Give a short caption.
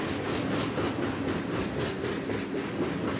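Covered hopper cars of a long freight train rolling steadily past, with wheels clacking over rail joints and a steady low hum from the running gear.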